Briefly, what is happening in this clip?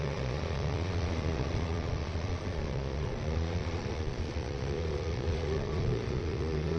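Haines Hunter 680 Encore motorboat's engine speeding up.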